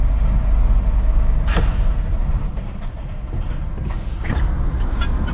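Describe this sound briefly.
Inside an HGV cab: the lorry's diesel engine runs with a steady low rumble as the truck drives slowly.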